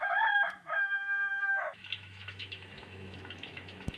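A rooster crowing, a loud two-part crow ending in a long held note, followed by hot cooking oil crackling and sizzling in a wok.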